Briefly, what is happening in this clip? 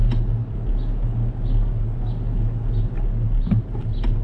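Bicycle rolling along a paved street, heard from a GoPro mounted on the bike: a steady low rumble of tyres and wind with a few sharp rattling clicks from bumps.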